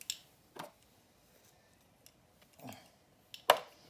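A few light clicks and clinks of spice jars and dishes being handled, with one sharper clink a little before the end.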